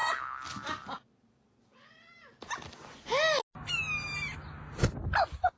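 A string of short animal cries, each rising and falling in pitch, with a brief quiet gap between them; high thin calls come about three and a half seconds in, and a sharp click follows about a second later.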